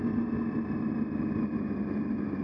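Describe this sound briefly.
Triumph Tiger 800XC's three-cylinder engine running under way.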